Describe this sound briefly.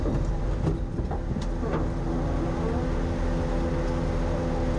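Race car's engine running steadily, heard from inside the smoke-filled cabin as a loud low rumble with scattered knocks and clicks.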